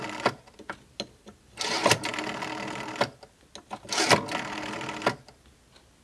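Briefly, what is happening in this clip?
Rotary telephone dial being turned and released again and again: each release whirs back with a clicking sound while it sends one digit, about nine digits in all.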